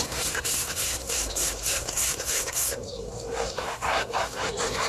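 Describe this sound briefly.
Microfibre cloth wiping over an alloy wheel: repeated quick rubbing strokes with short pauses between them.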